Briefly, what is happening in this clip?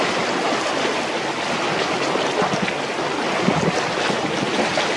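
Wind buffeting the microphone over the steady wash of a choppy sea, rising and falling in gusts.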